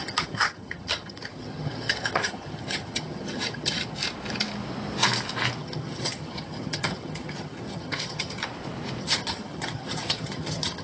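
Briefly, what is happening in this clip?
Irregular clicks, taps and small knocks of metal mounting hardware, an IR torch and its mount, being handled and fitted onto an air rifle's scope.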